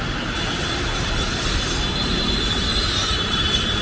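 Steady low rumble of street traffic, with a faint thin high-pitched whine joining about halfway through.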